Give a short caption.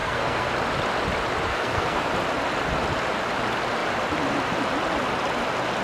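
A steady, even rushing noise with no breaks or rhythm.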